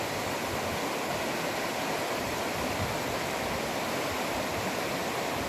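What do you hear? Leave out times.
Shallow mountain river rushing steadily over a stony riffle.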